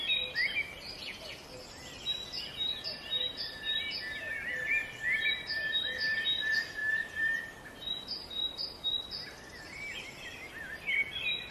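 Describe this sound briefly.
Several wild birds chirping and singing.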